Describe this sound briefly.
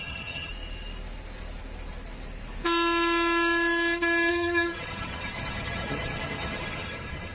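Bus engine and road noise heard from inside the cabin.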